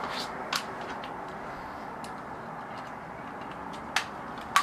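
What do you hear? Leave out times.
Camera gear and cables being handled around a flight case: small clicks and knocks.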